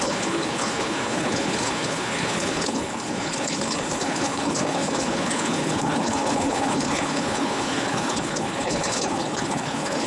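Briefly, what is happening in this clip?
Underwater crackle of crabs crowding a wire crab pot: rapid, dense clicking and scraping of shells and claws on each other and on the wire.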